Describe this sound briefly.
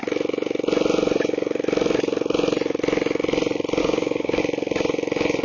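Motorcycle engine driving a homemade wooden car, running steadily under way.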